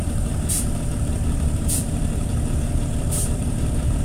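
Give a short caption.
TCV Karat city bus engine heard from inside the cabin, droning under way, its pitch rising and falling as the bus changes speed; the uploader calls it an extremely rough, faulty engine sound.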